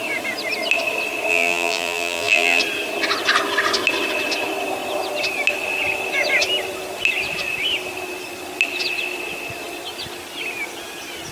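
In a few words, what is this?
turkey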